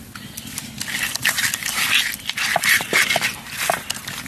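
Bare hand rubbing salt and turmeric into whole raw climbing perch on a clay plate: irregular wet rubbing strokes with small clicks of fish and fingers against the plate, starting about a second in.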